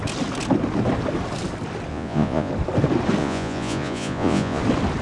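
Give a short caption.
Wind buffeting the microphone over choppy open water: an irregular rushing noise that swells and fades in gusts, with water splashing.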